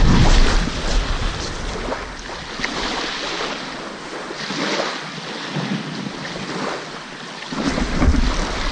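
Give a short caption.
Wind buffeting the microphone over small waves washing up on a shelly, gravelly beach.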